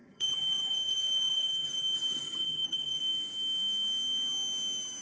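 Boatswain's call (bosun's pipe) blown in one long, steady high whistle, starting about half a second in, with a brief catch near the middle and a slight drop in pitch as it ends. This is the general pipe sounded to call a ship's company to attention before a broadcast announcement.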